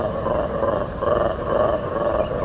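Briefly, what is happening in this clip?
Black-and-white colobus monkeys' dawn chorus.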